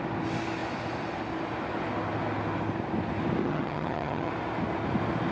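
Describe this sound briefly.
Matsuura Railway MR-600 diesel railcar pulling away and accelerating, its engine running steadily.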